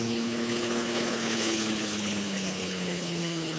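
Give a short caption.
John Deere pro farm pulling tractor's diesel engine at full throttle, dragging the weight-transfer sled.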